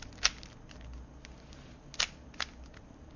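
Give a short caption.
Plastic 3x3 Rubik's cube being turned by hand: faint clicking and rattling of the layers.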